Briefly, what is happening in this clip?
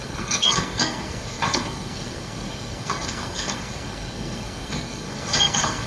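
Irregular light clicks and taps coming in small clusters, with a few faint short high chirps among them.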